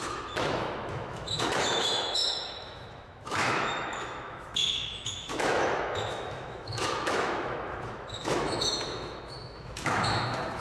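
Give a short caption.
Squash rally.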